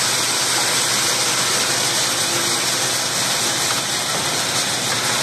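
Gravity table separator running, a steady loud rushing noise from its air blower and vibrating deck as it sorts beans.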